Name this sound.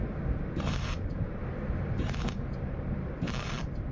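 welding arc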